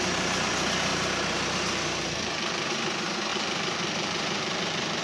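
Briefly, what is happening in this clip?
Tractor engine running steadily as its front-loader bucket pushes manure.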